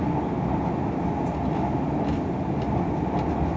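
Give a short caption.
Steady hum inside a Southeastern Class 395 Javelin electric multiple unit standing at a platform, from its onboard equipment running while stationary.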